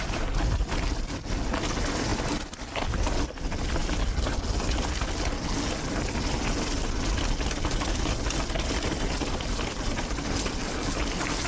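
Mountain bike descending a rough dirt trail: a constant clatter of tyres, chain and suspension over rocks and roots, with wind buffeting the microphone.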